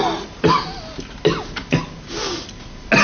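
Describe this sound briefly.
A person coughing in a drawn-out fit of harsh, separate coughs with some throat clearing.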